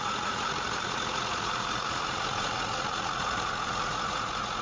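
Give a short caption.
Ford 6.4L Power Stroke V8 turbo diesel idling steadily.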